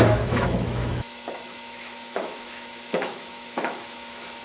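A low hum that cuts off about a second in, then quiet room tone with four soft, evenly paced footsteps.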